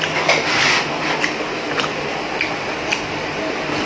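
Chewing mouth sounds: faint scattered clicks and smacks, a few to the second, over a quiet room.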